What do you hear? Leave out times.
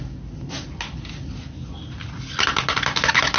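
Hands unpacking a small cardboard box.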